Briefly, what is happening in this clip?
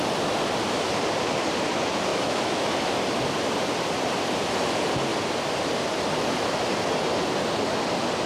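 Waterfall pouring close by: a loud, steady, even rush of falling water.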